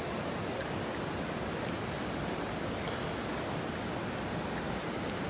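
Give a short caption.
Steady rush of flowing river water from a fast current, with a couple of faint, short bird chirps.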